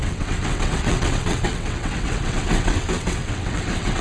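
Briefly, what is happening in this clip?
Herzog ballast hopper cars of a freight train rolling past: a steady rumble of steel wheels on rail with a continual clatter of wheel clicks over the rail joints.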